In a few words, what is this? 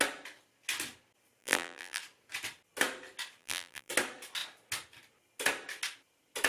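staple gun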